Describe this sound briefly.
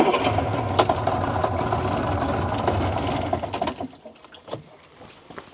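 A small boat motor is cranked: a few clicks.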